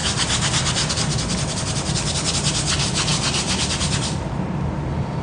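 Fingers scratching rapidly on a wooden floor: a fast, even rasping of many quick strokes that stops abruptly about three and a half seconds in.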